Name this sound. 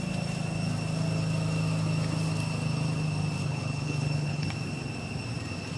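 engine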